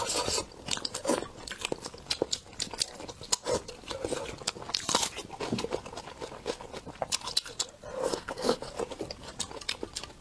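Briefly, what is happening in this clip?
A person chewing and biting spicy braised fish close to a clip-on microphone, with many sharp clicks of chopsticks and dishes throughout.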